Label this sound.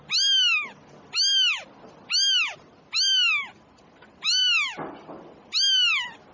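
cat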